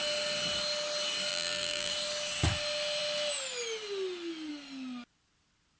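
Red cordless stick vacuum cleaner running with a steady high motor whine, with a single knock about two and a half seconds in. Its motor then winds down, the whine falling in pitch, until the sound cuts off abruptly.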